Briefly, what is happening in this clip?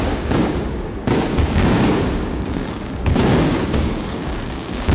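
Loud aerial firework shells bursting in a rapid, nearly continuous barrage of bangs and crackles.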